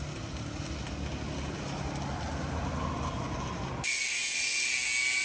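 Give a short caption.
Steady low rumble for about the first two-thirds.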